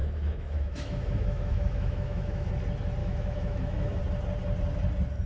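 A machinery engine running steadily, a low rumble with a faint steady whine over it.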